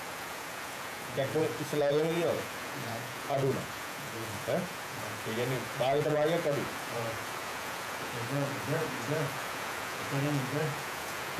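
A man's voice speaking in short phrases with pauses between them, over a steady background hiss.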